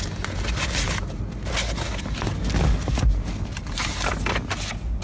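Rustling and handling of a paper document pack, with several scattered light clicks and knocks.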